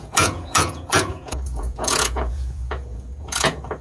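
Irregular metallic clicks and knocks of a steel bracket and its bolt being handled and fitted by hand among engine-bay parts, about half a dozen in all, with a low steady rumble in the background through the middle.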